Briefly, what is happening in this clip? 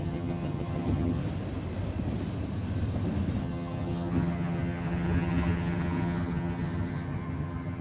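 BNSF double-stack container freight train rolling past, its steel wheels rumbling and clattering on the rails.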